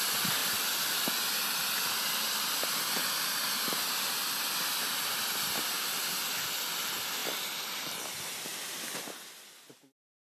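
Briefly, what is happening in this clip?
DM-11 smoke pot burning, giving off a steady hiss as it vents its smoke.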